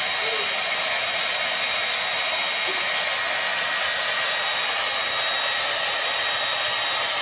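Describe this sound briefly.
Handheld hair dryer running steadily: a constant rush of blown air with a high, even motor whine.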